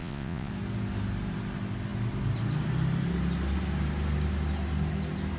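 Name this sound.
vehicle engine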